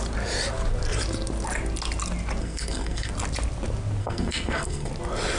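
Close-miked biting and chewing of sauced fried chicken, with a few sharp crunches of the crispy coating, the loudest just after it begins and again about four and a half seconds in.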